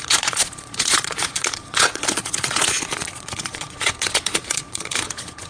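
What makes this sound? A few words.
foil wrapper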